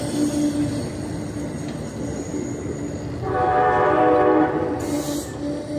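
Amtrak passenger train rolling past a station platform with a steady tone over the running noise of the cars. About three seconds in, the locomotive's chime horn sounds one chord for just over a second, followed by a brief hiss.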